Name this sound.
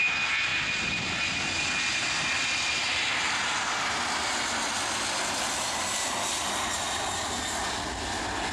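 jet airliner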